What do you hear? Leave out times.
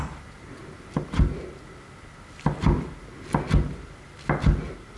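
A cleaver-style kitchen knife slices through a rolled egg crepe and knocks on a wooden cutting board.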